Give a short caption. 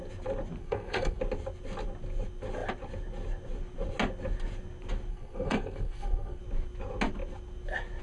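Irregular clicks, knocks and scraping of a SharkBite water hammer arrestor being handled and screwed by hand onto a washing-machine supply valve, with a few sharper knocks.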